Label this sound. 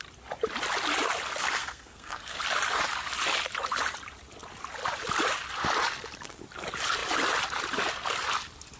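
footsteps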